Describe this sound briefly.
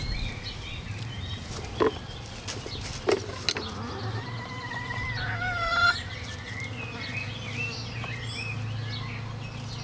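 Chickens and wild birds calling and chirping in the background.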